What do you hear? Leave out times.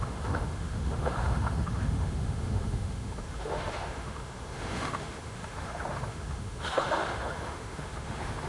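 Low wind rumble and water around a small boat.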